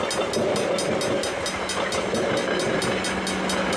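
Bilevel passenger coaches rolling past a grade crossing, their wheels clacking over the rail joints, while the crossing bell rings at about four to five strikes a second. A train horn chord starts right at the end.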